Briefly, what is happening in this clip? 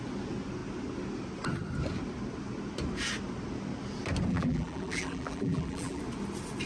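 Heavy hammer striking a wooden 4x4 block braced against a car's dented body panel from inside the trunk, knocking the dent out. The blows are irregular, with pauses between them and some coming in quick clusters.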